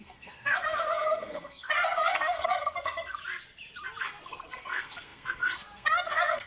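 Domestic turkey toms gobbling: several loud bursts of rapid, wavering calls, each up to about a second long, one after another.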